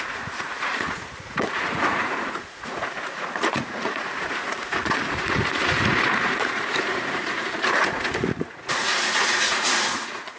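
Cement being mixed by hand in rubber tubs with hoes and shovels: gritty scraping and churning, with a few sharp knocks of the tools against the tubs.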